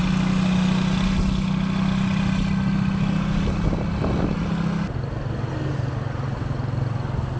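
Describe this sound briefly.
Motorbike engines running as laden riders move along a street, a steady low engine hum over road noise.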